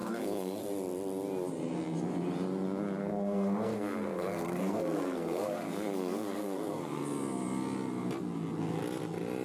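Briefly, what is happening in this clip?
Several modified underbone racing motorcycles revving hard together, their engine notes rising and falling as the riders work the throttle and shift gears.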